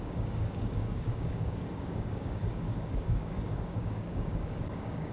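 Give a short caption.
Steady road and engine noise heard from inside a moving vehicle's cabin as it drives along a road.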